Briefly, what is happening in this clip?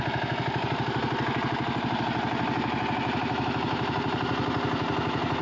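Kamco Super DI 12 hp power tiller's single-cylinder diesel engine running steadily under load as its rotary tiller digs dry soil.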